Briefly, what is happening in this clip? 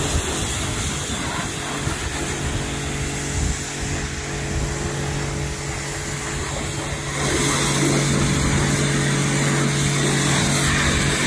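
Pressure washer running: a steady motor hum under the hiss of the high-pressure water jet spraying a ute's metal bodywork.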